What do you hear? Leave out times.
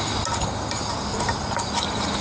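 Chopsticks clicking and scraping against an opened tin can of rice, with eating sounds, as short scattered clicks. Insects trill on and off in the background over a low steady hum.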